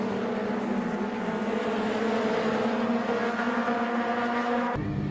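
Several vintage Japanese big-bike race motorcycles at high revs, their engine note rising steadily as they accelerate out of a corner and past. It cuts off abruptly about four and a half seconds in, replaced by a different, lower sound.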